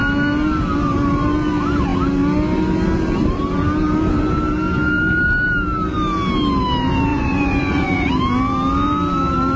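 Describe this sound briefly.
Police siren wailing.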